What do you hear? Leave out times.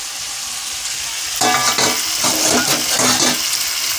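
Chilli chicken sizzling in a black kadai as a metal spatula stirs it, with repeated scrapes and clinks of the spatula against the pan over a steady frying hiss.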